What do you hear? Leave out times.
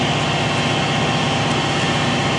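Steady mechanical hum with a few faint constant tones, even in level throughout.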